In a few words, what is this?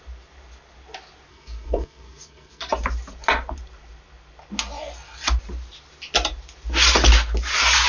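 jigsaw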